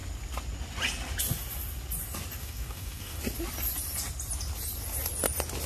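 Long-tailed macaques giving short, high squeaks now and then, mixed with light taps and rustling of dry leaves on stone.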